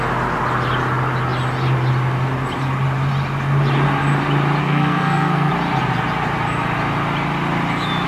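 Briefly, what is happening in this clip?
A motor vehicle engine running steadily.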